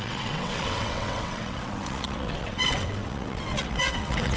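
Motor traffic on a busy road: a steady engine drone from passing cars and trucks. From about halfway in come a run of short sharp clicks and chirps, and the sound grows louder toward the end.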